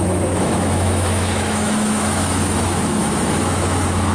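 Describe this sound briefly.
NI Railways Class 3000 diesel multiple unit departing and passing close, its underfloor diesel engines running hard and changing note as it pulls away.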